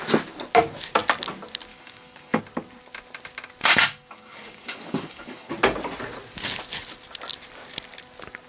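Pneumatic upholstery stapler firing about three and a half seconds in, one sharp shot heard as two cracks very close together as it drives a staple through the folded seat fabric into the frame. Around it, soft rustling and small clicks from hands folding and smoothing the fabric.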